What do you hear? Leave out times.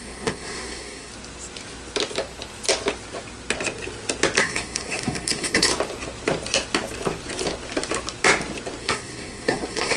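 Scattered small clicks and rustles of wires being handled and fitted into a terminal block, with a few sharper clicks.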